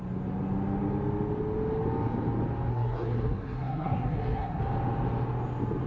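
Porsche Carrera 4's flat-six engine running under way, heard from inside the cabin with a steady wash of road noise; its pitch climbs slowly a couple of times as it accelerates.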